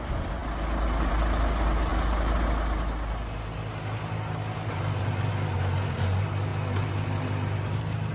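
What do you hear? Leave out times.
Heavy truck engines running.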